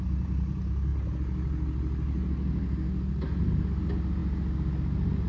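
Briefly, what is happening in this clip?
Toyota LandCruiser 80 series, twin-locked with reduction gears, crawling over a rutted dirt and rock track. Its engine runs steadily and gets louder as it comes closer.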